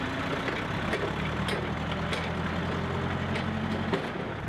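Engines of a compact farm tractor and a propane forklift running together as the tractor tows the forklift, stuck in loose gravel, forward on a strap. The engine note holds steady, then drops about four seconds in.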